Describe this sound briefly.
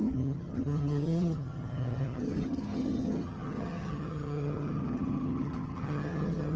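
Yamaha YZ125's two-stroke single-cylinder engine being ridden hard, revving up and dropping back over and over as the rider works the throttle and shifts gears.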